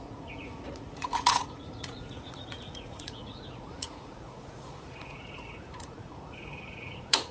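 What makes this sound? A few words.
pry tool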